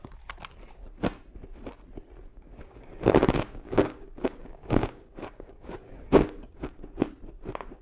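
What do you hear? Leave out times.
Chewing big mouthfuls of crushed ice.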